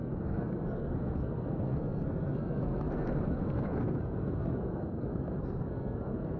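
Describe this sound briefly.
Land Rover Discovery 2 driving on a gravel road: loud, steady rumble of tyres on gravel and road noise, with scattered small ticks.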